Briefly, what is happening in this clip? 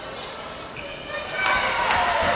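Basketball bouncing on a hardwood court during live play, with voices from players and spectators echoing in a large gym.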